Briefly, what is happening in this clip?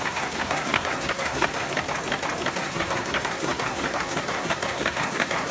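Horizon AFC-566AKT paper folding machine running, feeding and folding sheets with a rapid, steady mechanical clatter.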